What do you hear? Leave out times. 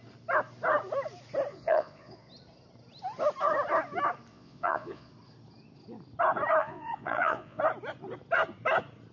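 Hunting dogs barking: short, sharp barks in quick clusters with brief pauses between them. A steady high insect drone runs underneath.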